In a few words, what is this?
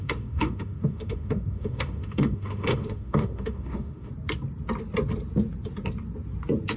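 ratchet wrench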